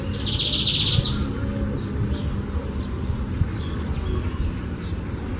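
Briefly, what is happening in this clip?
Lined seedeater (bigodinho) singing in the wild.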